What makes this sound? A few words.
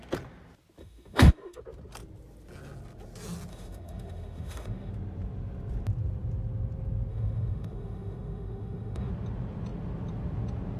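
car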